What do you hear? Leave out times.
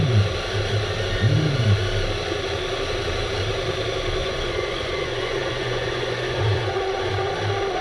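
Steady mechanical hum and hiss heard underwater.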